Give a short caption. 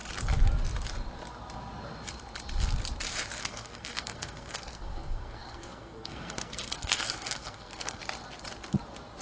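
Foil wrappers of Panini Contenders football card packs crinkling and tearing as the packs are ripped open, faint and on and off.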